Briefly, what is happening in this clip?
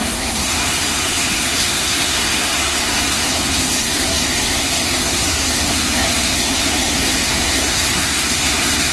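Vertical band sawmill running steadily, its blade and drive making a continuous, even machine noise while a teak log is worked at the blade.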